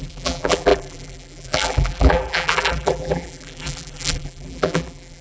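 Plastic screw-top lid of a tub of lithium grease being twisted off, with scattered clicks and knocks of handling on the bench, the loudest about one and a half seconds in.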